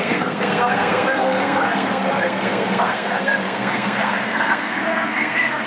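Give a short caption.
Several hobby stock race cars running laps on a dirt oval, their engines swelling and fading as the field comes around, mixed with steady chatter from spectators close by.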